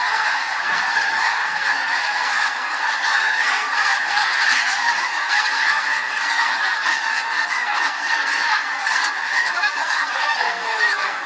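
A huge flock of snow geese taking off and flying overhead, a dense, unbroken chorus of overlapping honking calls.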